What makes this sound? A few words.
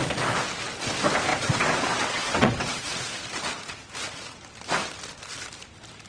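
plastic bag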